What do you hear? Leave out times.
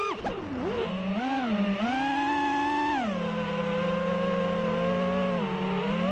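FPV quadcopter's brushless motors and propellers whining, the pitch climbing sharply with each throttle punch and falling back, about a dozen times.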